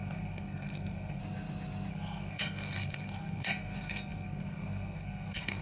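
Metal fork clinking against a ceramic plate as it cuts through a piece of soft semolina cake: five short sharp clinks over about three seconds, the loudest a little past the middle.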